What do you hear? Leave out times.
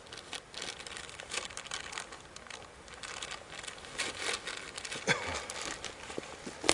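Clear plastic bag crinkling as it is handled, with a run of small crackles and a few sharp snaps.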